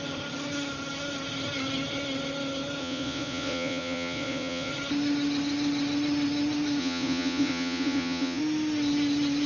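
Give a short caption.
An electric power tool motor running steadily.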